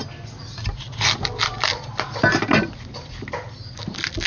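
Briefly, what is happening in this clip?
Fresh bamboo shoot being peeled and cut on a wooden chopping board.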